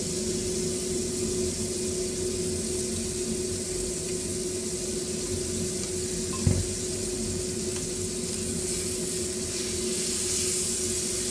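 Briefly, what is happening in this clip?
Oil sizzling steadily as spring rolls (lumpia shanghai) deep-fry in a pot, with a steady hum underneath.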